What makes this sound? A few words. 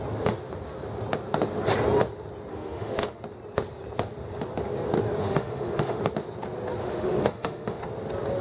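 fireworks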